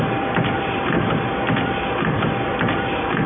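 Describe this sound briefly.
EraSmart A3 DTF printer printing on roll film.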